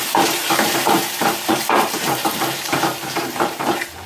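Metal spatula stirring capsicum pieces through thick masala gravy in a metal kadhai, scraping and clinking against the pan in quick irregular strokes, the sharpest clink about two seconds in. The stirring stops shortly before the end.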